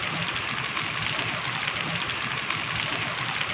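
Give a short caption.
Hot oil sizzling and bubbling steadily as sesame-coated chicken pakora pieces deep-fry in a pan, the pieces now fried through.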